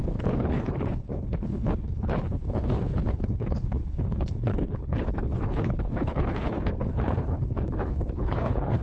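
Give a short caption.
Strong wind buffeting the camera microphone.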